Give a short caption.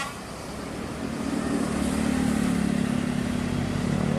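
Basuri telolet horn on a tour bus playing a tune of many quick notes that step up and down, turning into short choppy notes.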